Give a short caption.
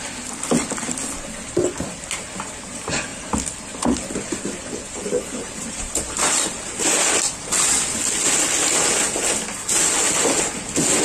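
Handling of a cardboard box and plastic bubble-wrap packaging: scattered light knocks and taps.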